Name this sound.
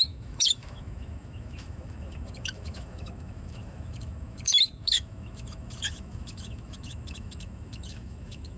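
lovebird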